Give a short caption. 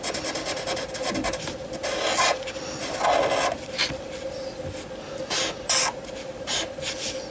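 Felt-tip permanent marker drawing on paper, faint short scratchy strokes with pauses between them as circles and small features are drawn, over a faint steady hum.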